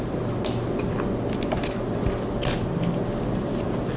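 Paper flash cards being handled and shuffled: faint rustling with small scattered clicks and one sharper tap a little past halfway, over a low steady hum.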